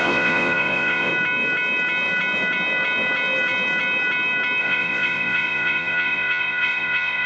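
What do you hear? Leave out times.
Guadalajara light rail train rolling past on street-level track.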